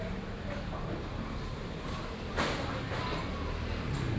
花蓮市果菜市場, 吉安鄉 Hualien County - Vegetable and fruit wholesale market
Vegetable and fruit wholesale market, traffic sounds
Binaural recordings
Hualien County, Taiwan, 14 December 2016, ~11:00